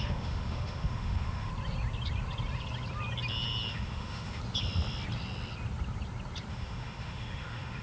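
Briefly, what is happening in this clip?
Wild birds calling at dawn.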